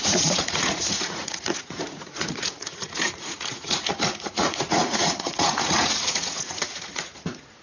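Clear plastic packing tape crinkling and tearing as a heavily taped cardboard box is opened, in dense irregular crackles and rustles.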